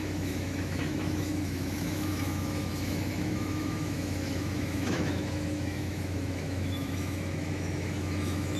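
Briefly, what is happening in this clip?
Diesel engine of a JCB tracked excavator running steadily under working load while its hydraulic boom and bucket move, the engine note rising and dipping a little.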